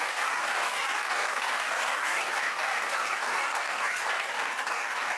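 Audience applauding.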